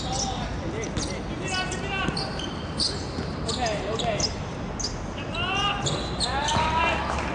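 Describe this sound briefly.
Footballers shouting and calling to each other during play, with repeated short thuds of the ball being kicked and bouncing on a hard outdoor pitch.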